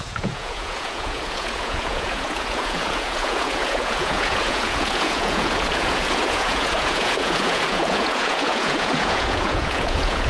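River water rushing and splashing over a shallow riffle around a canoe, growing steadily louder as the boat runs down into the fast water. A low rumble rises near the end.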